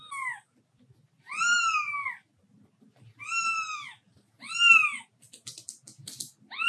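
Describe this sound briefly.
A newborn kitten mewing.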